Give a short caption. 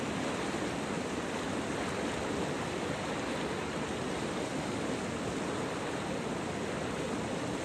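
Mountain river flowing: a steady, unbroken rush of water.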